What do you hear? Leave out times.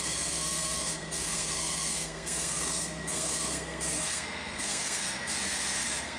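Hose-fed paint spray gun hissing steadily with a steady hum under it as it coats a motorcycle frame.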